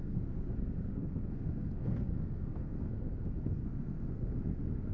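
Steady low noise inside a stopped car's cabin, from the car running in place, with a faint knock about two seconds in.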